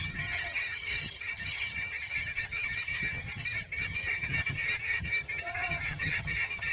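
Birds calling in a loud, continuous chorus of rapid repeated cries, over wind rumbling on the microphone. Near the end the rumble cuts off abruptly and a lower, repeated bird call carries on.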